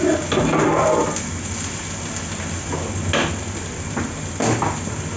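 A ladle stirring and scraping in a metal pot of dal for about the first second, then two sharp metal clinks of utensils, over a steady low hiss of cooking on the gas stove.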